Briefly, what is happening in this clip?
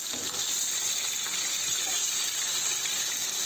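Hot oil sizzling steadily in a frying pan as tomato pieces fry, with the occasional scrape of a steel spoon stirring them. The sizzle is broken off for an instant a few times.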